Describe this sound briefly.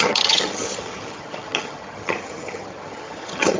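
Ratchet wrench clicking as it turns a socket on the handle-mounting bolts of a generator frame.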